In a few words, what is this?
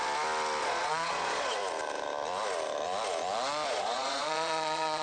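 chainsaw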